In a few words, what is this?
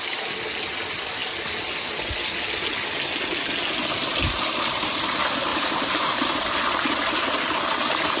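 waterfall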